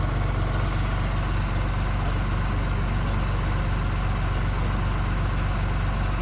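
John Deere 2240 tractor's diesel engine idling steadily, with one short knock near the end.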